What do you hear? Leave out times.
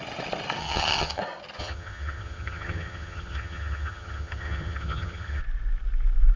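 Mountain bike rolling along a wooden boardwalk.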